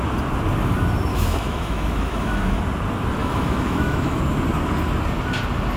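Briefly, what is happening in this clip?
Steady city street ambience of road traffic, a low rumble under a haze of noise.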